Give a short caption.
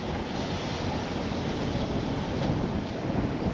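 Wind buffeting the microphone over the steady tyre and road noise of a car driving slowly.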